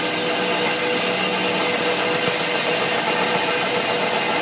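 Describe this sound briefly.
Bandsaw running steadily as its blade cuts through a block of wood.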